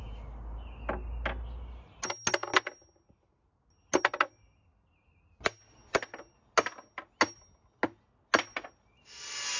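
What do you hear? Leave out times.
Repeated sharp hammer strikes on wood and nails in irregular runs, some quick.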